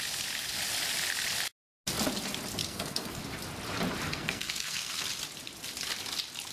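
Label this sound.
water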